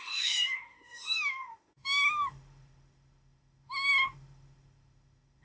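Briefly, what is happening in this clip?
Very young kitten mewing.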